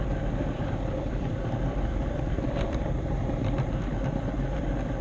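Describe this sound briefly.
HO scale model train running along the layout's track, carrying the camera: a steady rolling rumble with a faint, even motor hum.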